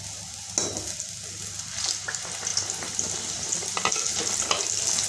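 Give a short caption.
Dal puri deep-frying in hot oil in an iron kadai, a steady sizzle with the slotted metal spoon scraping and clicking against the pan.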